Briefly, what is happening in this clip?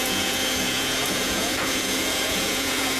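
Sujata electric juicer's motor running steadily as pineapple is juiced.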